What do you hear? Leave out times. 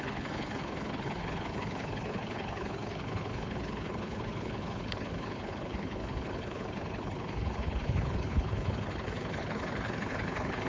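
A 2016 DAF LF210 truck's four-cylinder diesel idling steadily.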